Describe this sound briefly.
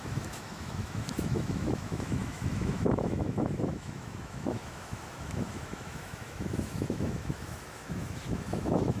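Wind buffeting a mobile phone's microphone in uneven gusts, a low rumbling noise that swells and drops.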